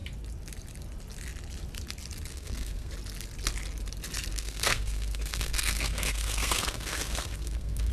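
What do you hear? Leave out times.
Plastic wrapping on new sediment filter cartridges crinkling and crackling as they are handled, coming and going in spells with a few sharp clicks, over a low rumble.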